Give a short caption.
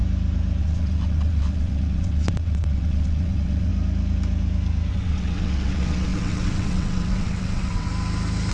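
Mercedes-Benz 190E engine idling steadily, its note shifting a few times.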